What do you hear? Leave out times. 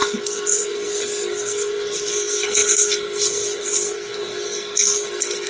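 Soft rustling and brief scraping of gloved hands handling adhesive tape and a newborn's nasogastric tube while fixing it to the face, with a few sharper clicks, over a steady low hum.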